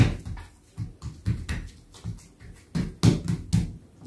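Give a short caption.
Hands patting and pressing a round of yeast dough flat on a lightly oiled granite countertop.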